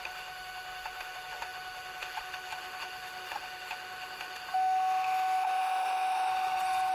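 Bread dough being kneaded by hand on a countertop: faint soft knocks and slaps, over a steady hum that grows louder from about four and a half seconds in until near the end.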